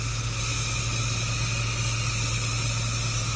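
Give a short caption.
A steady chorus of forest insects over the low rumble of an SUV's engine as it crawls slowly down a rough dirt trail.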